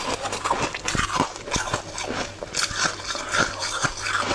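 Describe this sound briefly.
Close-miked chewing and crunching of soft, moist crushed buckwheat ice, a dense run of wet crackles, with a metal spoon scraping and clinking against a stainless steel bowl.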